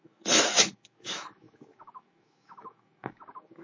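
A man's two loud, breathy exhalations, the first about half a second in and the second about a second later, followed by faint small sounds.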